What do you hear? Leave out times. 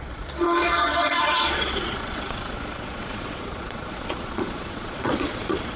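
Sharp clicks and knocks of a Hyundai Santa Fe's door and bonnet latch being worked as the bonnet is opened.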